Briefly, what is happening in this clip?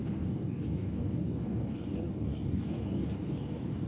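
Steady in-flight cabin noise of an Airbus A320-family jet airliner: a loud, even, low rumble of engine and airflow that holds at one level throughout.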